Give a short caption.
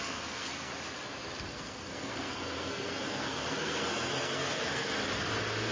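Road traffic ambience.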